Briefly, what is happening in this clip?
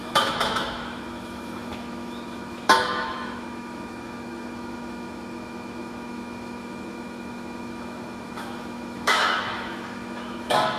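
Pipe-bending machine at work.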